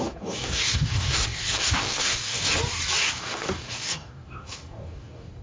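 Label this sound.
fishing pole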